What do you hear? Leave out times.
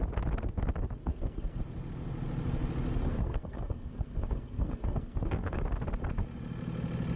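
Cummins 6.7-litre turbo diesel idling steadily, heard close up with the hood open. Its PTO belt and clutch are new and do not slip.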